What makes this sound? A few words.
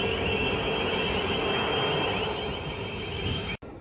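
engine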